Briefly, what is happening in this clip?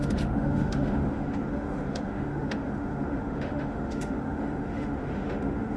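Close chewing and biting of soft pretzel twists dipped in cheese sauce, with scattered small mouth clicks, over a steady low hum.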